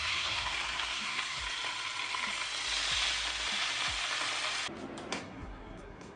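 Raw pork chops sizzling loudly as they are laid into a hot, oil-sprayed frying pan, a dense steady hiss. It cuts off suddenly about four and a half seconds in, leaving a quieter low hum and a few faint clicks.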